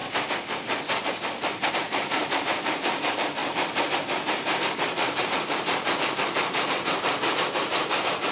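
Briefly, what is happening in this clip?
Narrow-gauge steam locomotive working a loaded sugarcane train, its exhaust beating in a steady, rapid rhythm over a continuous hiss of steam.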